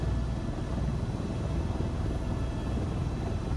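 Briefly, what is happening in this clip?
Turbine whine and rotor noise of a tour helicopter, heard from inside the cabin.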